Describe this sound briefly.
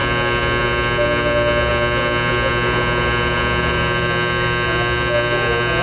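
Steady electrical mains hum: a low buzz with a stack of even overtones.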